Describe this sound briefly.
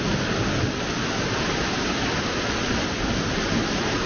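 Heavy rain pouring steadily.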